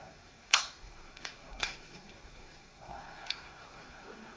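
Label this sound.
pistol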